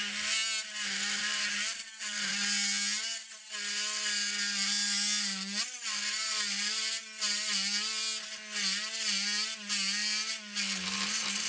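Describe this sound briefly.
Oscillating multi-tool (flooring undercut saw) cutting through the heater core and its plastic housing under the dash. It runs as a steady buzzing whine whose pitch wavers and sags under load, stopping and starting several times.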